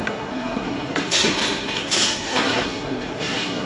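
Ratchet strap being cranked tight, a string of irregular ratcheting clicks and rasps over a steady low hum, drawing the axle back so the leaf spring's locator can drop into its hole.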